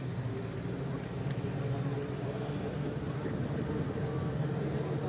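Engine and road noise of a moving vehicle, heard from inside the cabin as a steady low hum.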